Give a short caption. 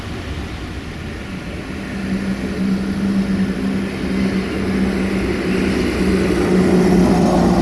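The Sulzer diesel engine of a 060-DA (LDE 2100) locomotive running as it slowly approaches hauling an intermodal freight train.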